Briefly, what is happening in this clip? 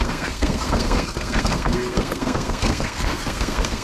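Mountain bike riding down a rocky dirt trail: continuous rolling noise of the tyres over stones and roots, with the chain and frame rattling.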